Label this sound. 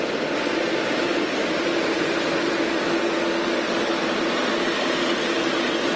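jet engine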